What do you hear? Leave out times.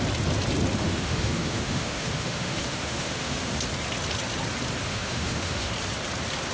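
Steady rain with two rolls of thunder.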